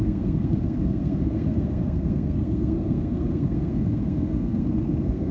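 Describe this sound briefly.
Jet airliner cabin noise in flight: a steady low rush of engines and airflow, heard from inside the cabin, with no change throughout.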